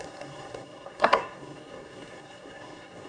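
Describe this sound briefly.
E-bike chain and 7-speed rear derailleur running steadily as the rear wheel spins, the derailleur just tuned to run smooth and quiet.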